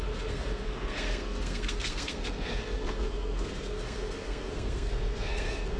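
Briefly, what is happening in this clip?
Riding noise from a bicycle on an asphalt bike path: steady wind rumble on the mounted camera's microphone and tyre and frame noise.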